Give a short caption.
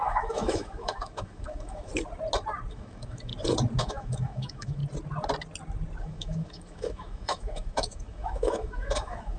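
Close-up eating sounds: chewing and slurping, with scattered sharp clicks of a metal fork and spoon against the bowl.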